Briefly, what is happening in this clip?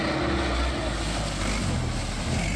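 Diesel tractor engine running hard as the tractor drives through mud.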